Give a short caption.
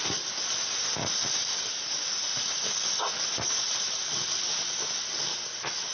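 Oxy-fuel cutting torch hissing steadily as it cuts through 10 mm steel plate.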